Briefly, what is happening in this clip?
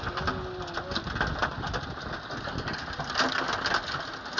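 Heavy rain mixed with large hailstones, ping-pong to golf-ball size, pelting a street, lawn and shrubs. A steady hiss of rain is crossed by many sharp, irregular clicks and cracks of individual hail strikes.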